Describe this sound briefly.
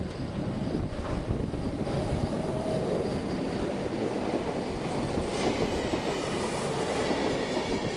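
Locomotive-hauled passenger train passing close by at a station, its coaches' wheels rumbling and clattering over the rail joints.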